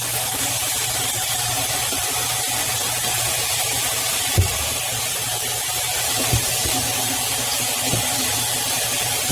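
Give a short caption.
Handling clicks and rustles.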